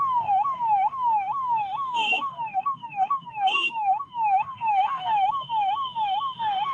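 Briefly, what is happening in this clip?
Police vehicle siren sounding a fast yelp.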